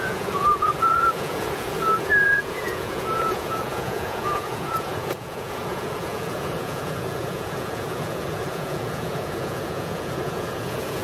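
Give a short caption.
River water rushing steadily.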